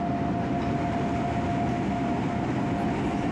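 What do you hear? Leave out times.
Commuter train running, heard from inside the carriage.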